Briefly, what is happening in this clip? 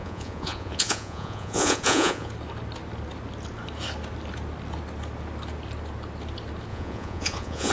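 Close-up chewing and wet mouth sounds of someone eating whole octopus, broken by about five short, louder noisy bursts spread through, over a steady low hum.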